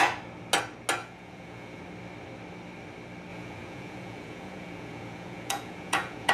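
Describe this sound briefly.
Small ball-peen hammer tapping in the pins that fix nameplates to a painted milling-machine casting: sharp metal-on-metal taps in quick runs of two to several strokes.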